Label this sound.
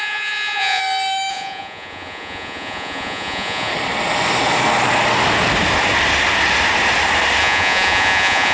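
train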